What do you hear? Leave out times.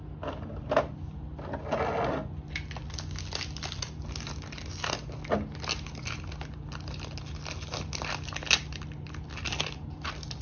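Thin clear plastic packaging (a small plastic bag and a plastic blister tray) crinkling and crackling in irregular bursts as it is handled and opened.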